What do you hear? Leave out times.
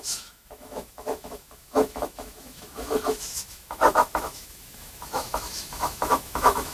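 A pen writing on a paper card laid on a table: a quick, irregular run of short strokes as words are written out by hand.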